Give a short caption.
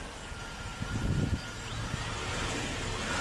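Holden VX Commodore SS's 5.7-litre Gen III V8, heard at the tailpipe just after starting, running and revved a few times, each rev swelling and settling back. Through a new exhaust with a hot-dog muffler at the back it sounds too polite, not what a V8 is supposed to sound like.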